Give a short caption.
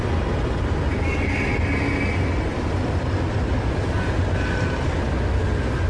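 Steady low road rumble of a moving vehicle, heard from on board.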